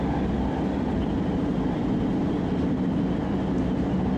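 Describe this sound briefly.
A BART train running at speed, heard from inside the passenger car: a steady loud rumble of wheels on rail.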